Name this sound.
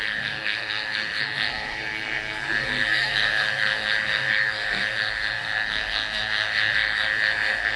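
hair trimmer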